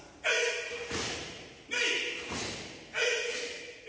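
Karate kata on foam mats: three short, forceful vocal shouts about every second and a half, with dull thuds of feet hitting the mat in between, ringing in a large hall.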